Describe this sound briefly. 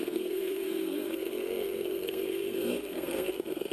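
Dirt bike engine running under the rider on a rough trail. The revs rise and fall with the throttle.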